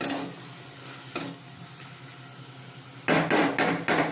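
Flat metal spatula scraping and stirring onion and ginger-garlic paste frying in oil in a metal kadai, over a faint sizzle. Two separate scrapes come first, then a quick run of about five strokes near the end.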